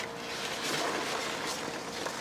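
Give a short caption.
Irregular handling noise.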